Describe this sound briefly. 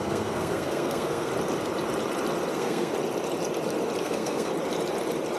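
Rain falling on a corrugated metal roof, a steady dense patter.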